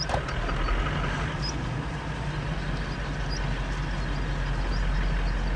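Car engine idling steadily, with a few faint short high chirps over it.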